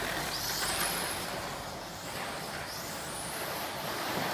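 Electric motor of a 1/12-scale RC racing car whining, its pitch rising and falling as the car accelerates and slows through the corners, over a steady hiss.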